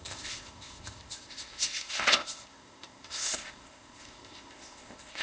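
Paper booklet pages rustling as they are turned by hand, in a few short bursts, loudest about halfway through.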